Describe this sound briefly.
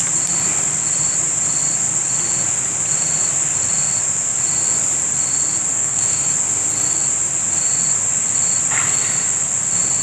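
Insects in the grass.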